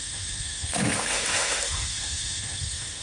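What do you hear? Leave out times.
Pond water splashing and sloshing around swimming macaques.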